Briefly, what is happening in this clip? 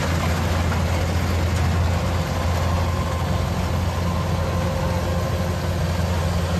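Kubota DC-105X combine harvester's diesel engine running under load while it cuts and threshes rice: a steady low drone over a broad rushing noise.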